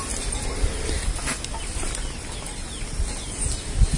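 Farmyard background with faint, short bird calls over a steady low rumble of wind on the microphone.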